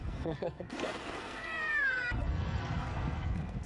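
A child's brief high-pitched squeal, falling in pitch, about two seconds in, over a rush of noise and a low rumble.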